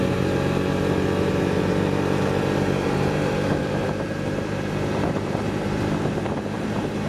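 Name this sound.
scooter engine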